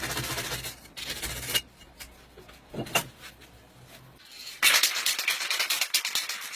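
Rubbing and scraping on a steel part held in a bench vise, in uneven stretches with short clicks between them. About four and a half seconds in, a louder, steady hiss with a fine crackle starts.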